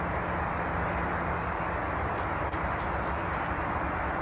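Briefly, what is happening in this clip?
Steady low rushing outdoor background noise.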